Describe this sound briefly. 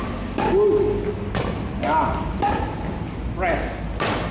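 Badminton drill on a hard hall floor.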